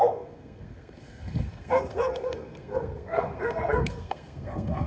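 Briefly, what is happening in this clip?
Several short shouted calls from voices out in the street, coming in clusters of quick bursts with pauses between them.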